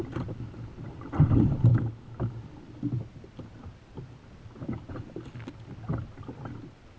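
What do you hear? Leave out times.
Choppy sea water slapping against the hull of a Feel Free Lure 13.5 fishing kayak in irregular knocks and splashes.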